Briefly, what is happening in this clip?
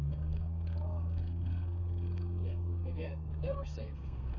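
Vehicle horns blaring.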